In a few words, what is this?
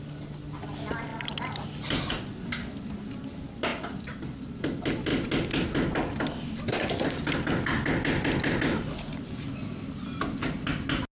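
chicken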